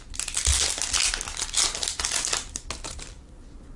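Foil wrapper of a Topps Chrome baseball card pack crinkling and tearing as it is opened by hand. The crackle runs for about three seconds and dies down near the end.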